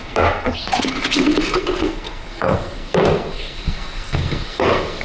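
Plastic containers of a homemade vacuum cleaner knocking and clattering as they are handled, pulled apart and set down on a table, in several separate bursts.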